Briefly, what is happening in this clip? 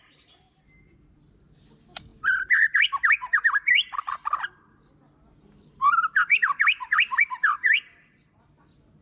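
White-rumped shama singing: a couple of short, sharp high notes.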